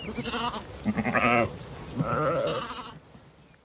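Ewes bleating: three wavering calls in quick succession, then fading away.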